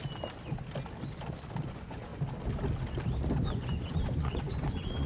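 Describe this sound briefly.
Horses walking on a dirt road, hooves clopping in an irregular patter.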